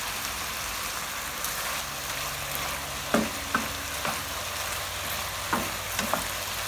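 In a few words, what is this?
frying food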